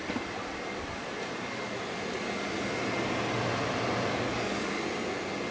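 Steady rushing drone of a kitchen vent fan over the stove, swelling a little louder in the middle, with a faint thin whine.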